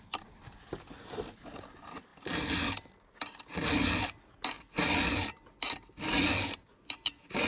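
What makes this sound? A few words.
chainsaw file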